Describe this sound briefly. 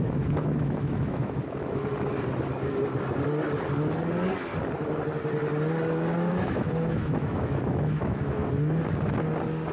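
Snowmobile engine running while riding, mostly holding a steady pitch but rising and falling several times as the throttle is opened and eased off.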